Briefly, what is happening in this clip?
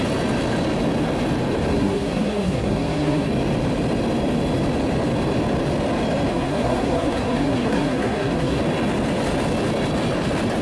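Passing freight train.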